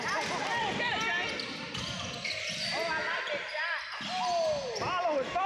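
Basketball game on a hardwood gym court: sneakers squeaking in many short rising-and-falling chirps, with a ball bouncing and players' voices calling out.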